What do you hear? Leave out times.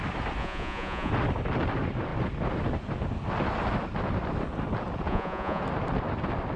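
Loud, steady wind rushing over the microphone of an electric scooter riding along a road at speed, swelling and easing a little. There is no engine sound.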